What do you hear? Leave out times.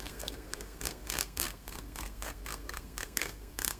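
Separating jacket zipper handled close to the microphone: rapid clicks of the teeth and slider, with a few longer rasping runs of the slider along the teeth.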